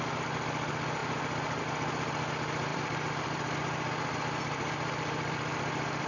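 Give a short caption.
Wood-Mizer LT15 portable band sawmill running steadily, its engine driving the band blade as the saw head is pushed along a white oak log to saw boards.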